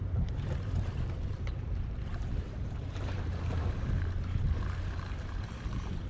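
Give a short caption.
Wind on the microphone over a steady low rumble.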